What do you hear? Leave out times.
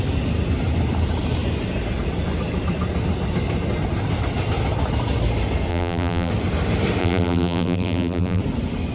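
Double-stack intermodal well cars of a freight train rolling past.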